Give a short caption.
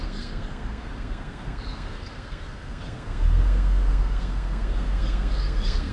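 Small birds chirping in short high calls over street background noise.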